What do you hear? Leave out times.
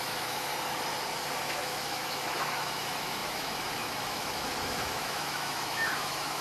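KRL Commuter Line electric train alongside the platform: a steady electric hum over an even rumble.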